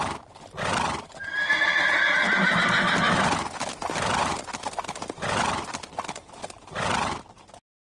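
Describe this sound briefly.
Horses galloping, hoofbeats knocking.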